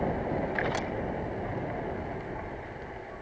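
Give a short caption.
Wind rushing over the camera microphone of a moving bicycle, mixed with the rumble of its tyres on the lane.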